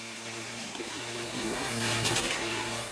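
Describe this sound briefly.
Ride on a chairlift, the Beaver Run SuperChair: wind rushing over the microphone, with a low hum from the moving haul rope and tower sheaves.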